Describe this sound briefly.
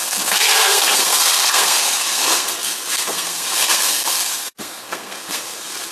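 Clothing rustling as a nylon puffer jacket is taken off and a top is pulled into place.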